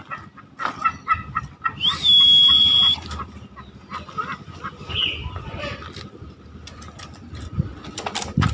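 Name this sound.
junglefowl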